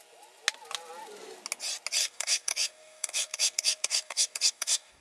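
Steel plane iron in a roller honing guide scraping back and forth over sandpaper on glass: quick, rasping sharpening strokes in two runs, honing the bevel to a shiny edge.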